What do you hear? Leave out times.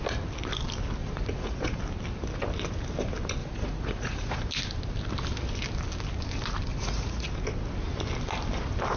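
Close-miked eating sounds of someone biting and chewing cheese pizza, with irregular sharp crunches scattered over quieter chewing.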